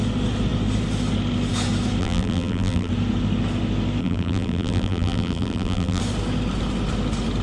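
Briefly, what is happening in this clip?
An engine running steadily at low speed.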